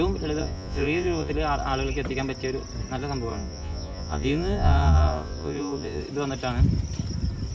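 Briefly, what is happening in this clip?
People talking in Malayalam over the steady high chirring of crickets.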